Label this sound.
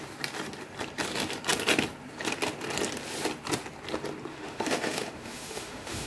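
plastic bag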